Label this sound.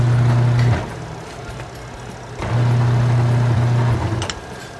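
washing machine motor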